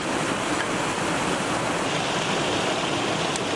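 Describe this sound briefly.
Steady rushing of a rocky creek's small cascade, water pouring over stones in an even hiss.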